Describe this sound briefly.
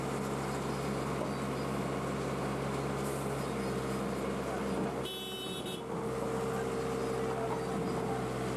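Heavy diesel engine of a backhoe loader running steadily under load while it digs.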